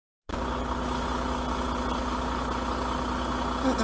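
Silence for about half a second, then a vehicle engine idling with a steady, even drone and hum.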